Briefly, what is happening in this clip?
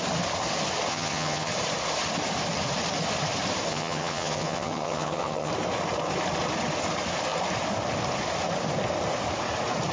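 Tubewell outflow: a thick jet of water gushing steadily from a large pipe into a concrete tank, churning and splashing over a person sitting in it.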